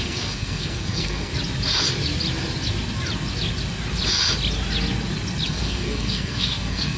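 Outdoor ambience of many small birds chirping, over a steady low rumble. Two louder brief sounds come about one and a half and four seconds in, the second the loudest.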